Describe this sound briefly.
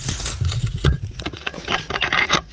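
Scuffs and sharp clicks of someone clambering over rough rock.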